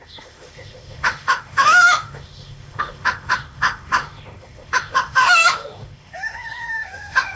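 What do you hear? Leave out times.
A flock of chickens.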